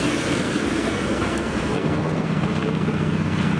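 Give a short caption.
Heavy truck's diesel engine running loud with a rapid pulsing exhaust, the sound of a Jake (engine compression) brake.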